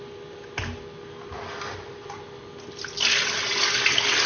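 Water poured from a bowl over a pile of fish in a sink, a steady splashing rush starting about three seconds in; a soft knock about a second in.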